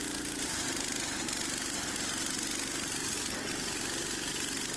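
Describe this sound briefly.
Small engine of a motorized snow tow unit (motor-dog) running at a low, even chug.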